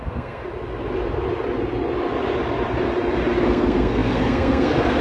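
Diesel locomotives at the head of a heavy iron ore train, their engines droning and growing steadily louder as they come close and begin to pass.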